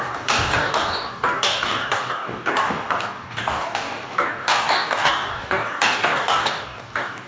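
Table tennis balls clicking off bats and table tops, about two to three sharp clicks a second at an irregular beat, as if several rallies overlap across the hall, each click with a short ring-out.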